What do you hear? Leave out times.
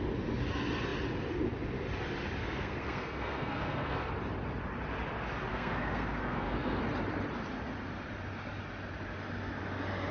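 A loaded freight train rolling past, its wagons making a steady rumble with repeated clicks of wheels on the rails.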